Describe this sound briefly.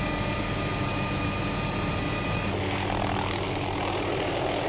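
Small helicopter running.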